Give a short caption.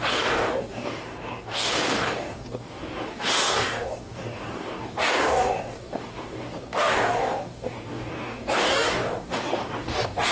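A man breathing hard while doing push-ups.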